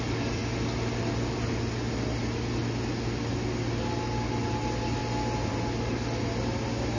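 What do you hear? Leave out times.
Steady low mechanical hum of manual car wash equipment, a constant drone.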